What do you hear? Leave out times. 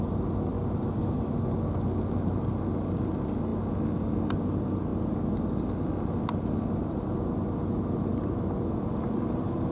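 A steady, low mechanical drone from an engine or motor running at an even pace.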